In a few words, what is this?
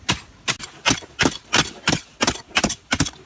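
digging bar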